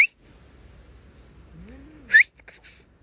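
An animal gives two short, high squeaks about two seconds apart, each rising sharply in pitch. Just before the second squeak there is a brief, fainter low sound that rises and falls.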